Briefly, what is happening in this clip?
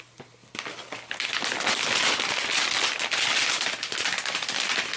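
Plastic Takis Blue Heat chip bag crinkling as it is handled, in long bouts with short pauses between.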